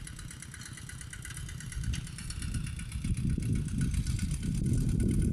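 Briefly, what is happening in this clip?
Kubota two-wheel walk-behind tractor's single-cylinder diesel engine running steadily under load while tilling.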